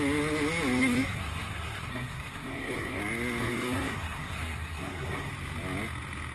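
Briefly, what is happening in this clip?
Enduro dirt bike engine revving up and down as it is ridden along a sandy trail, its pitch rising and falling again and again with throttle and gear changes, over steady wind and riding noise on the microphone.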